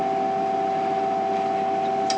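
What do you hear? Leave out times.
Emco Compact 5 CNC lathe humming steadily with an even two-note whine.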